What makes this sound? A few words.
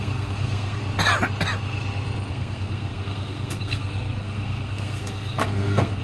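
paper plate machine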